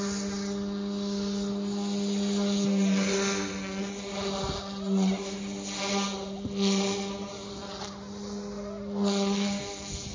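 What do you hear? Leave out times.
Electric OMP M2 V2 RC helicopter flying, its motor and rotors giving a steady high buzzing whine, with repeated brief louder surges.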